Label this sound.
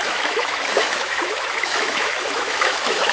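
stream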